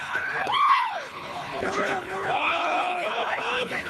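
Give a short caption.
Several voices of players and sideline teammates shouting and calling out over one another, with no clear words.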